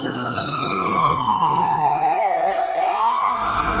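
Police car siren wailing: a slow wail that falls in pitch for about three seconds, then climbs again near the end. A low steady hum joins it shortly before the end.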